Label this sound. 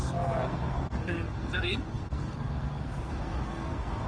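voices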